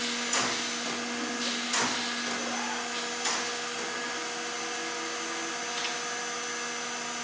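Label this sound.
CNC router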